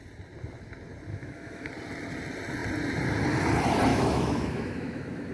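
Wind gusting over the microphone and through the grass, a rushing noise with low buffeting that swells to its loudest a little past halfway and then eases off.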